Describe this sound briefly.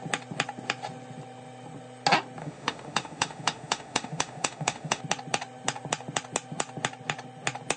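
Kitchen knife slicing through a courgette on a wooden chopping board.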